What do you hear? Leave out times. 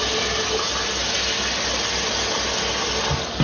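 Tap water running into a pot as rice is rinsed.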